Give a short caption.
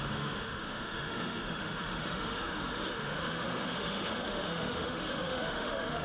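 Race truck's diesel engine heard from inside the cab under hard acceleration, with a high whine that climbs with the revs.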